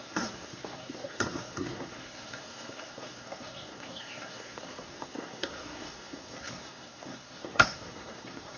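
Bhajias deep-frying in oil in a metal kadai, a quiet steady sizzle, with a few sharp clicks of a metal slotted spoon against the pan as the fritters are turned, the loudest near the end.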